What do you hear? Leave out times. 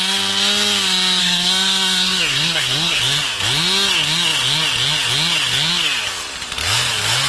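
Two-stroke chainsaw cutting a log.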